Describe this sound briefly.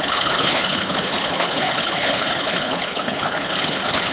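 Class 37 diesel locomotive's English Electric 12CSVT V12 engine working under power as it pulls a passenger train away.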